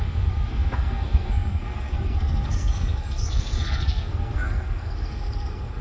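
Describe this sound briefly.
Crows cawing a few times in two short groups, with a smaller bird singing higher in between, over a steady low rumble from a distant diesel freight train approaching.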